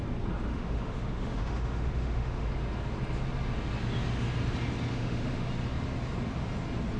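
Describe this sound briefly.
Steady low hum and hiss of a convenience store's refrigerated coolers and air conditioning.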